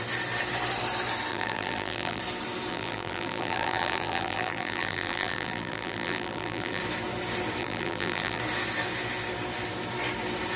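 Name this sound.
wood lathe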